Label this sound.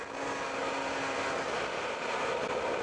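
snowmobile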